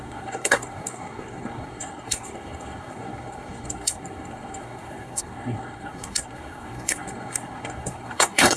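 Scissors snipping through fabric: short sharp snips every second or two, with a couple of louder ones close together near the end.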